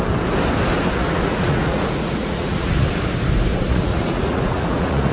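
A steady, even rushing noise like the wash of sea surf.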